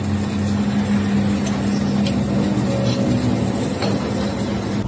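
Steady low mechanical hum of running workshop machinery, with a few faint metallic clicks as a cast axle part is set in a lathe's four-jaw chuck. The hum cuts off abruptly near the end.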